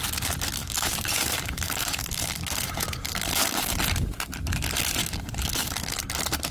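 A Hot Wheels Mystery Models foil blind bag torn open by hand: continuous crinkling and crackling of the plastic foil, with a few louder rips and crunches along the way.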